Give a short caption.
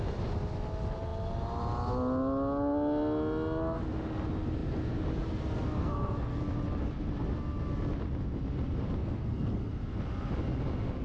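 Sport motorcycle engine pulling hard on a race track, its note climbing through the revs and dropping at each gear change.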